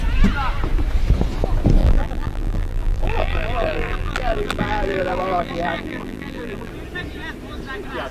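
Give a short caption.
Voices of players and spectators calling out across an open football pitch, unclear words shouted from a distance.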